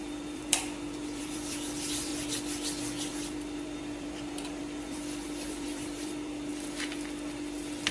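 Hands pressing and rolling a sticky date-and-nut mixture into a log on a stainless steel plate: faint rubbing and squishing, with a sharp click about half a second in and two lighter ticks near the end, over a steady low hum.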